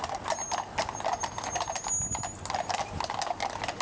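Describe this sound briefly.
Shod hooves of a team of horses drawing a hearse carriage, clip-clopping on a tarmac road as they walk past; many overlapping, uneven hoof strikes.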